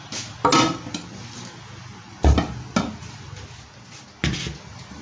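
Dishes and utensils clattering in a few separate knocks as a kitchen counter is cleared, the loudest about a second in.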